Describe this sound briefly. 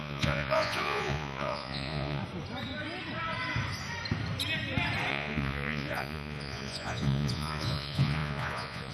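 Basketball bouncing on a hardwood gym floor during a game, with scattered voices of players and spectators echoing in the large hall.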